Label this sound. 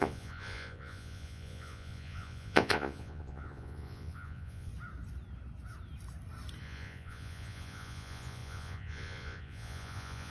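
crow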